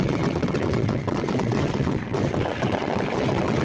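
Fireworks going off as a rapid, dense string of cracks and bangs, many a second, like a firecracker string.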